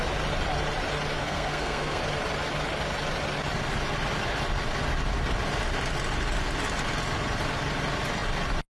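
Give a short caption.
Road traffic and vehicle engines running at the roadside, with a low steady engine hum that comes and goes, under indistinct voices.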